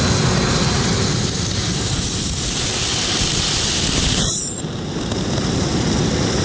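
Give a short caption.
Gas ring burner under a mono-tube steam boiler running flat out with a steady jet-like roar, while superheated steam hisses out of a brass nozzle, a steady whistle riding over the noise.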